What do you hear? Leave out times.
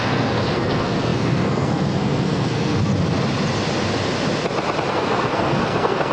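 The Old Bridge of Mostar being shelled and collapsing.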